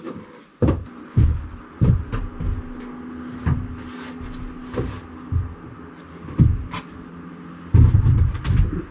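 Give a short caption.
Rough-sawn wooden boards and slabs knocking and thudding as they are handled and set down on a steel sawmill bed, a string of irregular heavy knocks.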